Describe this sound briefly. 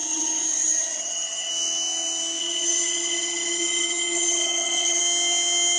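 Blender motor rewound to run on 12 volts, running with a high hiss from its brushes.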